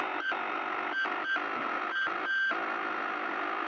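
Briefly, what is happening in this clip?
ProCo RAT and Marshall Guv'nor distortion pedals through a Marshall mini-stack amp, making a dense wash of distorted noise with the guitar strings held silent. It is noise from the pedal chain itself, not guitar feedback.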